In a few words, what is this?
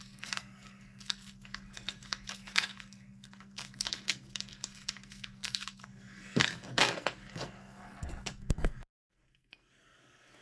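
small parts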